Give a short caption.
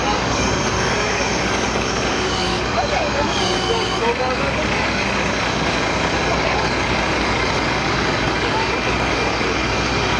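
Truck engine running steadily while under way on a tow.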